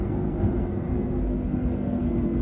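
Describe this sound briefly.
A car being driven, heard from inside the cabin: a steady engine and road rumble with a low hum.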